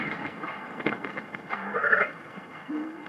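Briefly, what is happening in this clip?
Sheep bleating a few times in short calls, with scattered knocks of hooves on the dirt as the flock runs.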